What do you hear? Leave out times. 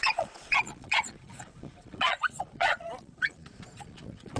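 Small terrier yipping, whining and barking in short, excited calls, over and over, at dolphins swimming beside the boat.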